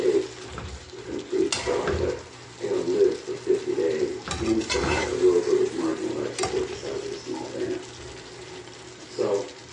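Saucy meat and vegetable chunks sizzling in a pan as a spatula stirs them, with several sharp clicks of the spatula against the pan.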